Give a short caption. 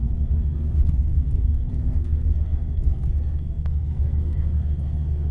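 Steady low rumble of a Mercedes-Benz diesel coach engine and road noise, heard inside the cabin of an Irizar New Century 3.90 coach cruising on a highway.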